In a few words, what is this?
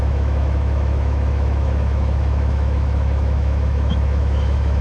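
truck engine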